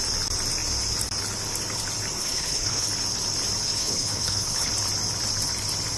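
Shukto, a vegetable curry in a milky gravy, simmering in a kadai on a gas stove: faint bubbling and ticking under a steady hiss. The sound cuts out briefly near the end.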